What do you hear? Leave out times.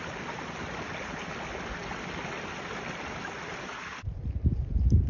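A small stream running steadily.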